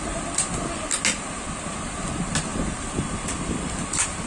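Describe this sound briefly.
A cardboard RAM box being opened by hand and its plastic blister tray slid out: a run of sharp clicks and snaps of card and plastic.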